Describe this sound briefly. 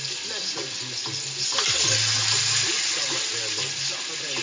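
Chicken pieces frying in hot oil and curry powder in a stainless steel pan.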